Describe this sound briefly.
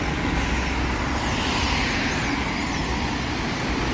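Road traffic on a multi-lane avenue.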